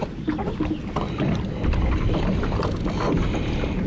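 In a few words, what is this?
wind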